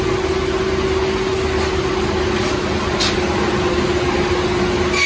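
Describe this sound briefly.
A machine running with a steady hum and one held tone.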